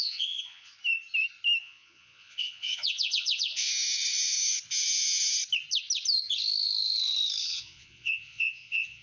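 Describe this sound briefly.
Male weaver (manyar kembang) singing.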